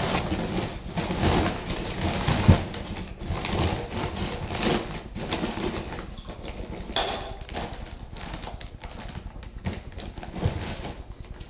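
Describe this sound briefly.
A cardboard shipping box being opened by hand, with crumpled kraft packing paper rustling and crackling as it is pulled out, and plastic parts bags crinkling.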